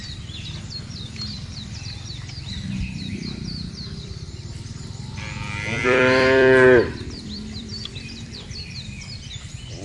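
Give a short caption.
Cattle mooing: a few long, separate moos spread out with pauses between them.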